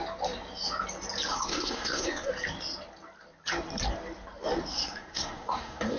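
Water splashing and dripping in a plastic basin as hands rub and swish a bunch of green onions clean, in irregular sloshes with a brief break a little past two and a half seconds in.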